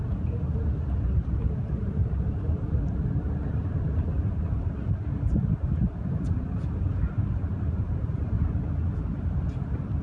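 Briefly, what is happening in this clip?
Outdoor ambience: a steady low rumble throughout, with faint voices and a few faint, scattered clicks.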